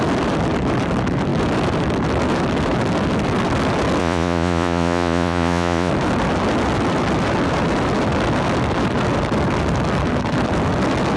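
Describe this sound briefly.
Motorcycle riding at highway speed: a steady, loud rush of wind buffeting the handlebar-mounted microphone over the running engine.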